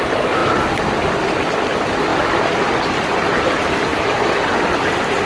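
Small river running steadily: an even, continuous rush of flowing water.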